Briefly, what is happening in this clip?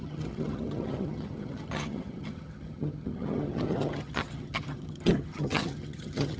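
Irregular knocks and thumps of handling on the hollow plastic hull of a small fishing boat.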